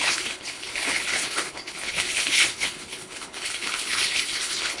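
A small crinkly plastic packaging bag being pulled open and handled, a run of rustling and crackling that stops abruptly near the end.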